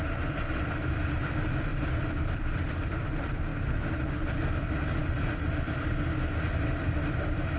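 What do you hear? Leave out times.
Sport motorcycle engine running steadily at cruising speed, heard from on the moving bike, with a dense rush of road and wind noise beneath it. Its pitch stays constant throughout.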